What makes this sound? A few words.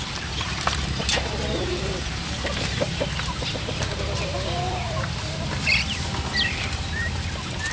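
quail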